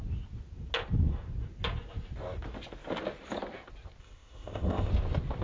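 A combine header's rubber draper belt being worked loose and dragged off the header by hand. Two sharp knocks about a half and one and a half seconds in are followed by scraping and rustling. Low wind rumble on the microphone grows louder near the end.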